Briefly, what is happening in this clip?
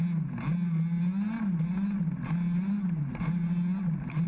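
Small two-stroke petrol engine of an HPI Baja 5SC 1/5-scale RC truck, heard from onboard while driving, revving up and down again and again as the throttle is worked.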